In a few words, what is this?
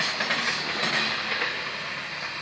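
train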